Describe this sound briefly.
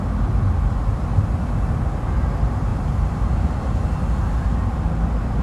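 Steady low rumble of background noise.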